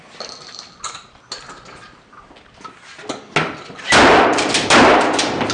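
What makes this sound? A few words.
shotgun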